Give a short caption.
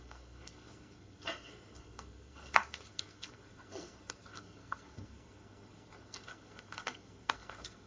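Cats playing with a plastic cat ball-track toy: scattered clicks and knocks of paws and the ball against the plastic track.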